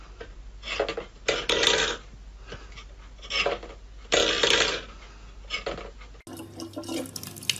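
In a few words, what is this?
pet bowl, water tap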